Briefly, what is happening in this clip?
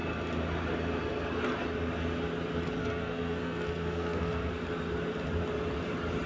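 Steady engine drone and road noise inside the cabin of a moving vehicle cruising along a highway.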